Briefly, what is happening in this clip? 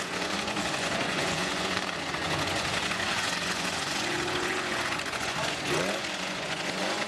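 Several demolition derby pickup trucks' engines revving hard at once, their pitch rising and falling over one another in a continuous din as the trucks push and ram in the pit.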